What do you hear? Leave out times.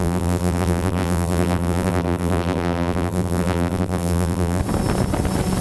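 A drone's electric motors and propellers whine and hum in flight, heard close from the onboard camera, with wind noise on the microphone.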